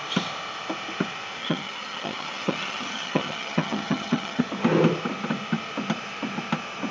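Wooden two-foot-gauge boxcars rolling slowly, their wheels and car bodies giving a string of irregular sharp clicks and knocks that come more often after about three seconds.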